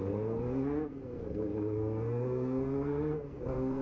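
2008 Suzuki GSX-R600's inline-four engine accelerating through the gears, its pitch climbing steadily and dropping briefly at two upshifts, about a second in and about three and a half seconds in.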